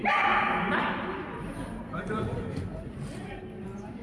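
A dog barks once, loudly, and the bark echoes and fades over about a second in a large indoor hall.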